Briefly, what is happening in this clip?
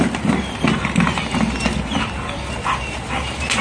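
Rottweiler nosing a plastic bowl across a tiled floor and picking it up in its mouth: faint scrapes and scattered knocks of the bowl on the tiles.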